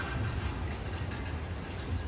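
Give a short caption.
A faint, steady low hum, like a motor or engine running.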